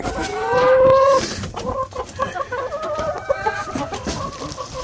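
Hens in the coop calling: one long drawn-out call of about a second near the start, then a run of short, rapid clucks. The sounds come from broody hens disturbed on their nests.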